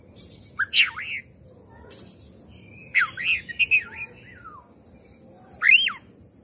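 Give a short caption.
Oriental magpie-robin singing.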